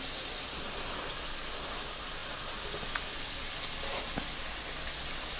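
Pork and tofu simmering in a thin sauce in a wok, giving a steady sizzling hiss, with a few light clicks.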